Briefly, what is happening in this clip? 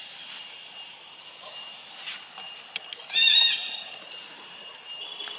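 Long-tailed macaque giving high, squeaky calls.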